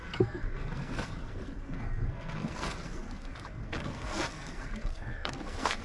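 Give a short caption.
Wooden rowboat being paddled across a lake, with frequent irregular splashes and knocks of the paddles over a steady low rumble.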